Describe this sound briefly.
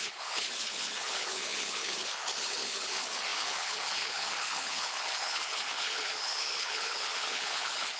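Large right-angle disc sander grinding wood off a carved mandolin top, a steady whirring, scraping noise as it rough-carves the top down toward its drilled depth holes.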